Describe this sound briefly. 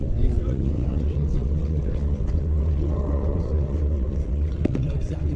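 Indistinct spectator chatter over a steady low rumble of wind on the microphone.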